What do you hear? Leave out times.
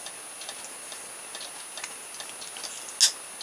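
Scissors snipping through thin aluminium drinks-can sheet: scattered sharp clicks, some single and a few in quick runs, with long quiet gaps between cuts.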